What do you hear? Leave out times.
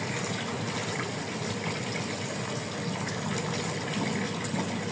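A steady stream of water from a rubber hose pouring into a part-full plastic basin as it fills.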